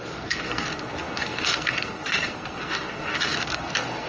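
Irregular small clicks and crinkles, about eight in all, from hands threading beads onto coloured craft wire and handling the thin metal sheet that the wire is woven through.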